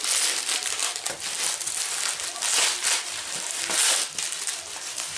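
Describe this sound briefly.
A clear plastic bag holding oak chips crinkling and rustling as it is handled and opened, with dense crackling and small clicks. The noise goes quieter briefly past the three-quarter mark.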